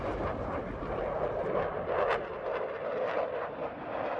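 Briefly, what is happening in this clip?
Military fighter jets flying past.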